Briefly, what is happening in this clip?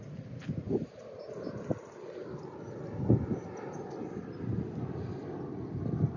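Outdoor movement and handling noise, uneven and full of small knocks.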